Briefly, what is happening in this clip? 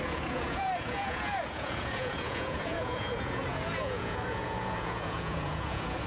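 Car and truck engines running in slow-moving traffic, a steady low rumble, with people talking and calling out over it.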